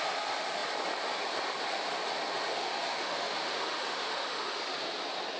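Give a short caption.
Loud, steady rush of airflow over the canopy of a Schleicher ASK 21 glider, heard from inside the cockpit at high speed in the dive and pull-up of a stall turn.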